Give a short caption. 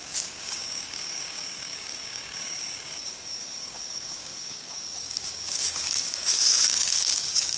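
A steady high-pitched drone of crickets.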